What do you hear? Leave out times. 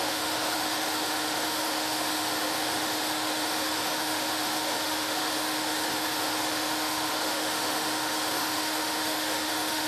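Film projector running steadily: a constant motor whir with a steady hum, unchanging throughout.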